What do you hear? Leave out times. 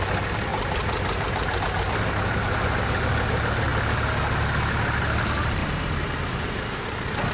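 Several tractor diesel engines running steadily at low speed as a line of old tractors drives past, with a fast, regular knocking beat from the engines at times.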